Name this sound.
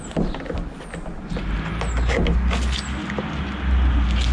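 door handle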